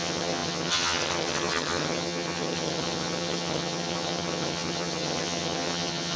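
Steady loud rush of the Parvati River's fast-flowing water, with a brief brighter hiss about half a second in.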